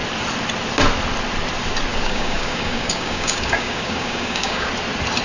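Hands working on a rear brake caliper bracket: one sharp knock about half a second in, then a louder stretch of handling noise and scattered light metallic clicks and ticks.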